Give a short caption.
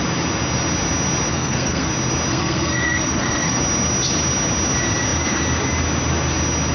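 Inside a moving RTA Blue Line light-rail car.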